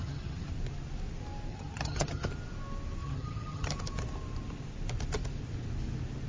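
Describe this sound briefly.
Computer keyboard typing: short bursts of keystrokes in about four clusters, with pauses between them, over a steady low background hum.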